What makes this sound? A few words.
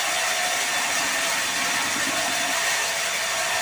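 sawmill machinery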